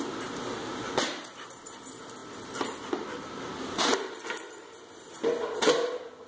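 A dog whining during play, with a short held whine near the end. Three sharp knocks sound in between.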